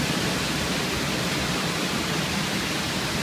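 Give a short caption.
Heavy rain pouring down steadily in a storm, swelling slightly now and then.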